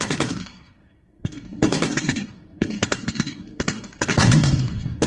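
Machine gun firing blanks in short bursts of rapid shots, about six bursts, with a brief gap about half a second in.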